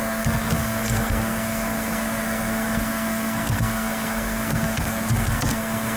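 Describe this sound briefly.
Keystrokes on a computer keyboard, tapped in short irregular runs, over a steady low hum.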